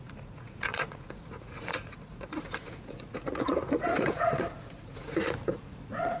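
Sharp clicks and knocks of the hard plastic housing of a BMW NBT navigation display being handled, the loudest about four and a half seconds in. Short high-pitched whining calls come about three and a half seconds in and again repeatedly near the end.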